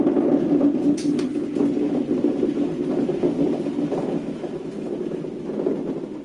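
Hundreds of Nerf Rival foam balls pouring in a steady stream into a clear plastic storage bin, a continuous rush of balls hitting the plastic and each other that eases somewhat past the middle as the bin fills.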